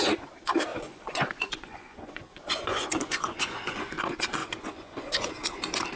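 Soft eating sounds: scattered small clicks and taps of spoons on a glass mug and a ceramic bowl, with quiet chewing and sipping.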